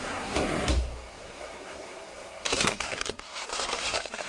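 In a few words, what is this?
door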